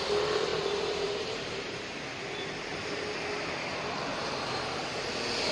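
Steady street traffic noise, with a vehicle's low hum swelling about half a second in and again near the end.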